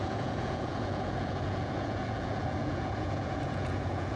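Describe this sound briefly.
Twin Williams FJ44 turbofans of a Cessna CitationJet CJ2+ on final approach to landing: a steady jet rush.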